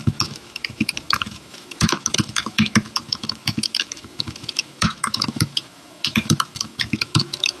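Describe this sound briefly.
Typing on a computer keyboard: irregular runs of quick keystroke clicks broken by short pauses.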